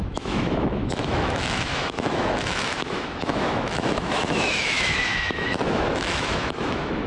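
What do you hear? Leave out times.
A firework battery (cake) firing shot after shot in quick succession, each a sharp bang or crackling burst.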